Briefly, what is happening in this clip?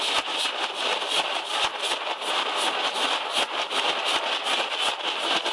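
Nashik dhol troupe drumming: many large barrel drums struck together in a fast, unbroken rhythm, loud and dense.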